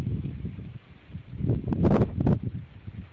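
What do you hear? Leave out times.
Wind buffeting the microphone in irregular gusts under a thunderstorm sky.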